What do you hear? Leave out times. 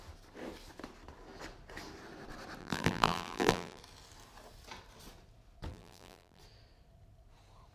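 Box and packaging being handled during an unboxing: scattered clicks, knocks and rustling.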